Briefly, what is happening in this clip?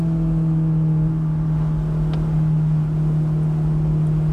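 Honda S2000 (AP2) 2.2-litre four-cylinder engine and exhaust running at a steady pitch while driving with the top down.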